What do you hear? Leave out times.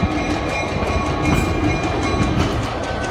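Illinois Central diesel switcher locomotive rolling slowly along the track, its diesel engine running with a steady low rumble.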